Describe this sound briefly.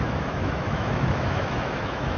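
Steady wind over choppy lake water.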